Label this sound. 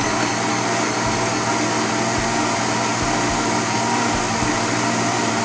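blender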